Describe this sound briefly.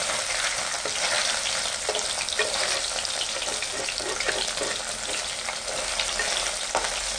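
Paneer cubes sizzling steadily as they shallow-fry in hot oil in a kadai, with a few sharp clicks of a metal spatula against the pan as they are turned.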